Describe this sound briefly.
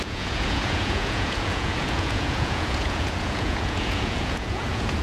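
Steady rain falling on a flooded, fast-running river, a continuous hiss over a low rumble.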